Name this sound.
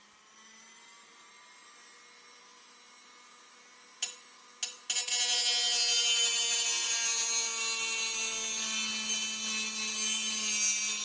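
rotary tool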